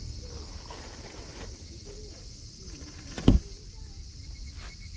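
Outdoor ambience with a steady high hiss and faint distant bird calls, broken by a single sharp thump about three and a half seconds in.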